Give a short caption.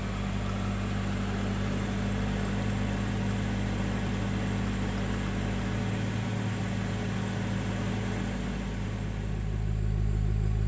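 BMW M5 (F10) 4.4-litre twin-turbo V8 idling steadily.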